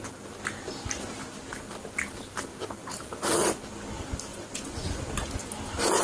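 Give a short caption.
Close-up eating sounds.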